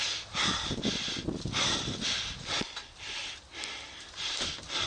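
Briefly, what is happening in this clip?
Irregular thuds and gusts of a person moving quickly on foot across rough grassy ground, with wind and rubbing on a head-worn camera's microphone and many scattered sharp clicks.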